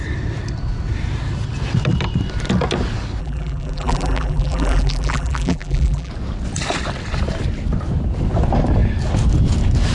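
Knocks, clicks and water splashes as a small bass is landed and handled aboard a fishing kayak, over a steady low rumble. The sound cuts off abruptly near the end.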